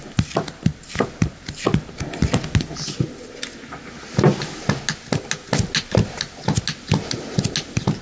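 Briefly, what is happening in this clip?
Fingers coated with the sticky 'kusuri' of a yōkai kemuri toy being pressed together and pulled apart close to a binaural dummy-head microphone: a dense, uneven stream of small sticky clicks and crackles.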